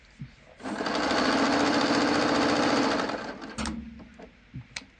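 Sewing machine stitching in one run of about three seconds. It starts about a second in and winds down, and a few sharp clicks follow near the end.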